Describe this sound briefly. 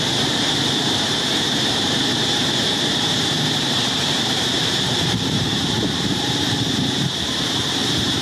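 Steady outdoor ambience: a constant high-pitched insect buzz over a low, even rumble.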